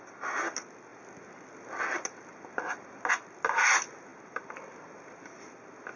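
Short rasping rubs of a rotary cutter slicing fabric along an acrylic ruler and of the ruler sliding over a plastic cutting mat: five strokes, the loudest about four seconds in as the ruler is swept across, then two faint clicks.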